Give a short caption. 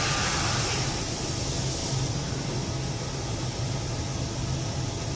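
CNC vertical machining centre running with a steady low hum.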